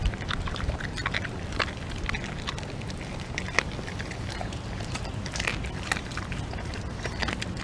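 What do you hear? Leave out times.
A pit bull–husky mix dog chewing a raw chicken, with irregular crunches and wet chewing sounds.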